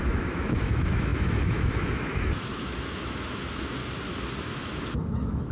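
Caspian Sea surf washing ashore, a steady hiss of waves that changes abruptly about two and a half seconds in and cuts off about five seconds in. A single short knock sounds near the start.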